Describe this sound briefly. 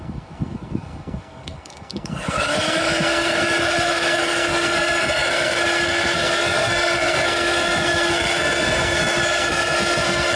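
Small handheld electric blower running steadily with a motor whine and rushing air as it blows poured resin across the moulds.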